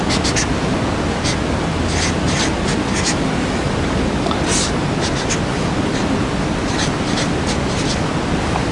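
Felt-tip marker writing on a whiteboard: short, faint strokes scattered through, with a low steady hiss beneath.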